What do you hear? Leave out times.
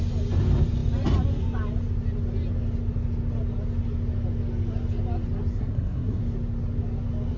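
Inside a New Routemaster diesel-electric hybrid bus on the move: a steady low drone and road rumble.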